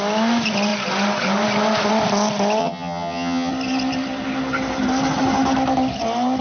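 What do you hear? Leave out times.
Toyota Altezza's 3S-GE four-cylinder engine held high in the revs, its pitch rising and falling over and over as the car skids in circles, with the tyres squealing as the rear wheels spin.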